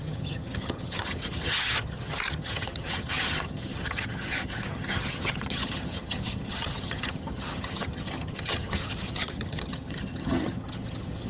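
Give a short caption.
Paper pages and tucked-in ephemera of a handmade junk journal rustling and crinkling as hands turn, lift and press them. It comes in scattered short rustles, with a few louder ones.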